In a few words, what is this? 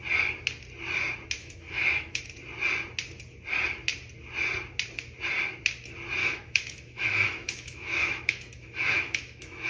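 breathing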